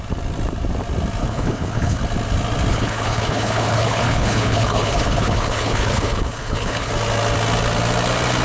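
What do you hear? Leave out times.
Tractor engine running hard as it hauls a loaded log trailer through deep mud.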